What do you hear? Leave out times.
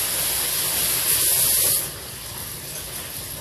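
Yuca dough frying in hot oil in a pan.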